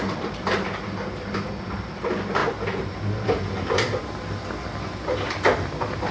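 Water boiling hard with snakehead fish in a wok, bubbling with irregular small pops over a low steady hum.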